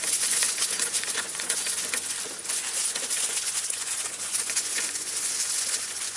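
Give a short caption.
Sacco dog cart being pulled at a trot over a trail of dry fallen leaves: a steady, dense crackling and rustling of leaves under the wheels and paws.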